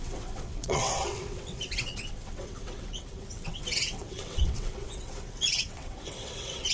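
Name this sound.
canary chick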